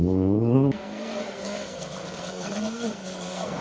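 Rally car engine revving hard and rising in pitch under acceleration. About a second in it cuts off suddenly to a steadier, quieter engine note with a hiss of tyre and gravel noise over it.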